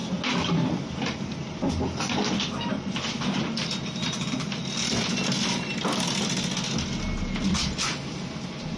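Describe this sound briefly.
Cabin noise on the upper deck of a moving ADL Enviro 400 MMC double-decker bus: a steady low drone from the engine and road, with knocks and rattles from the body and fittings.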